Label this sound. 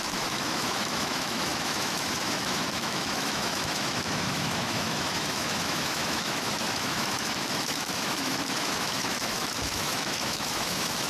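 rain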